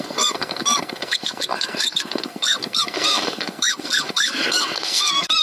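Predator call for foxes squeaking: a rapid series of short, high, squealing notes, each rising and falling in pitch, about two to three a second.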